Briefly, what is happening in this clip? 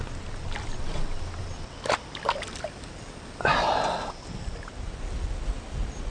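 Water splashing beside a canoe as a hooked fish is grabbed out of the water.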